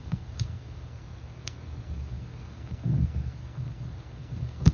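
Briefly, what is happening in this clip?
Baby Sulcata tortoise biting and tearing at curly kale.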